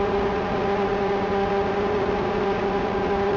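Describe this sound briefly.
Thunder Tiger Raptor RC helicopter's nitro glow engine and rotor running loud and close, picked up by a camera mounted on the helicopter's frame. The steady engine note drifts slightly up and down in pitch as the helicopter flies.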